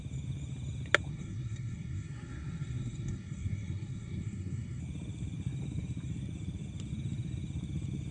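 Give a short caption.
Crickets and other insects chirping steadily, one of them in slow regular pulses, over a low steady hum.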